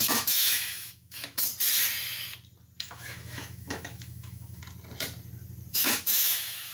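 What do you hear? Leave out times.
Pneumatic pop-rivet gun setting rivets in a tractor seat's metal pan: about five groups of short, sharp hissing bursts, often two in quick succession, each a pull of the rivet and the gun's air release, with metallic clinks.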